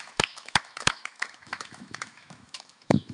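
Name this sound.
clicks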